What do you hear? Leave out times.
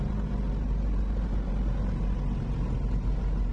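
Tipper truck's diesel engine running steadily under way, heard from inside the cab as a low, even drone with road noise.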